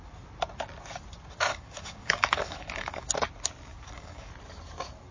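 Scattered small clicks and scrapes of a plastic trail camera being handled as an SD memory card is pushed into its slot. The sharpest clicks come around the middle.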